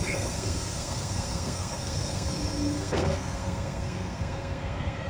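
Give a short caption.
Steady low engine rumble inside a ferry's enclosed steel car deck.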